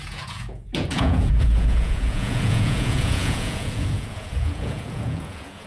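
A dumped load falling down a flooded mine shaft and splashing into the water at the bottom. A deep rumble and rush of splashing surges about half a second in, then slowly dies away.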